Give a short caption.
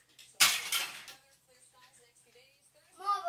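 Plastic Lego Duplo blocks clattering and rattling in two long bursts as children rummage through a pile of them.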